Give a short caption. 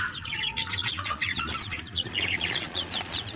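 A brood of young chicks peeping without pause in quick, short, high cheeps that fall in pitch.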